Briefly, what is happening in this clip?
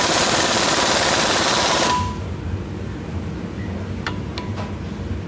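Pneumatic impact wrench hammering on the lock nut of a mud-motor drive shaft held in a vise, running the nut down tight.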